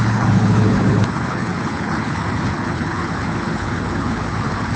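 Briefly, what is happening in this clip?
Road traffic noise: a steady hum of motor vehicles.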